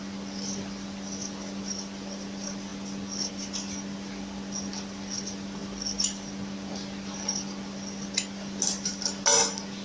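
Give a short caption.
Metal scissors snipping the strands of a small yarn pompom as it is trimmed: a few faint snips scattered through, over a faint steady hum.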